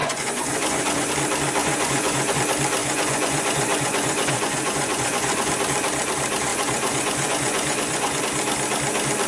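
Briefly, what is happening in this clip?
HIGHTEX 7273PLK automated heavy-duty pattern sewing machine stitching a box pattern through thick nylon safety-harness webbing.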